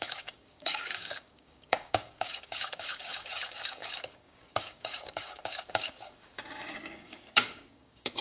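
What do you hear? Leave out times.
Metal whisk stirring thick cheese grits in a stainless steel saucepan: bursts of scraping strokes, with sharp clicks of the wire against the pan's side.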